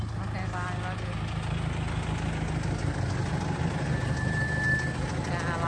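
Car engine running, a steady low rumble, with a brief high-pitched tone about three and a half seconds in.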